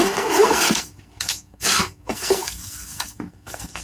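Paper and cardboard rustling and scraping as a sheet is pulled out of a cardboard craft-kit box: a loud rustle for about the first second, then a few short rustles and taps from handling the paper.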